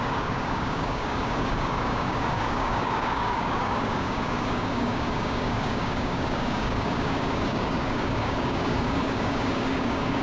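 Steady city street noise of road traffic, with a faint steady hum running under it.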